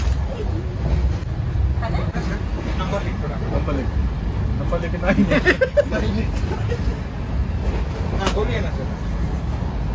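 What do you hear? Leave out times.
Steady low rumble of a moving passenger train heard from inside a sleeper coach, with scattered voices and laughter over it.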